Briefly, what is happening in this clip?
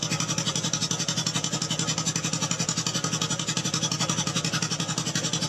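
Small boat's engine running steadily with a rapid, even putter.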